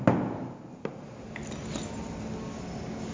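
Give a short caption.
A mallet rapidly tapping a chisel through water buffalo hide into a wooden block, the carving of a wayang shadow puppet's pattern.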